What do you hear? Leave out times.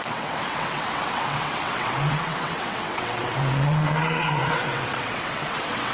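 Street traffic with a steady low engine hum.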